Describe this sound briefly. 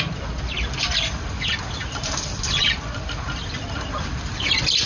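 A flock of budgerigars chirping and chattering, a steady run of short high calls.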